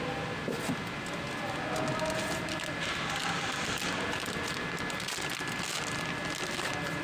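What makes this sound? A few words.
plastic bag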